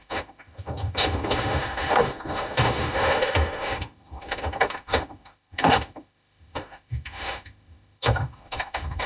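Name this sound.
tool handling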